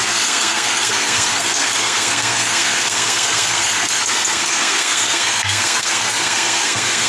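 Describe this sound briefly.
Water pouring and splashing over raw rice in a steel pot as the rice is rinsed by hand, heard as a steady hiss.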